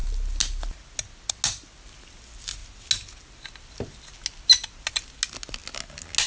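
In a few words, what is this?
model parts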